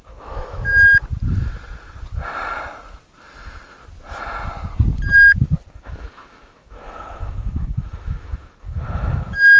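A person breathing hard with footsteps on dry grass, walking a hillside. Three short high beeps come about four seconds apart; the last two are the loudest sounds.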